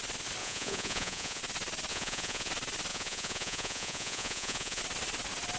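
Dal cooking in a steel pot on a gas stove, giving a steady, dense crackling hiss.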